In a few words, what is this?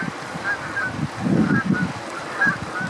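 goose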